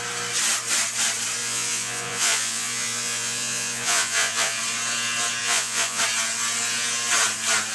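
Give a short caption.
Electric forage chopper running steadily while bundles of green grass stalks are fed into it, with repeated chopping bursts as the blades cut.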